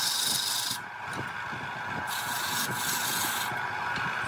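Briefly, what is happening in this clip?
Wood lathe spinning a large wood blank with a steady motor hum and whine while a turning tool cuts it, the scraping hiss of the cut and spraying shavings coming in stretches with short pauses.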